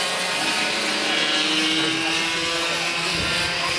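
Racing go-kart engines running at high revs as karts pass on the track, with several engine notes overlapping and their pitch shifting as they go by.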